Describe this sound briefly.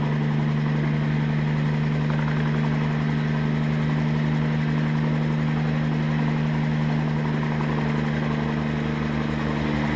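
Bell 47 G2 helicopter running.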